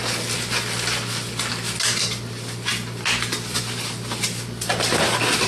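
Cardboard boxes being handled: flaps and boxes knocked and shifted, giving a few sharp taps and knocks with a short cluster of them about two-thirds of the way in, over a steady low hum.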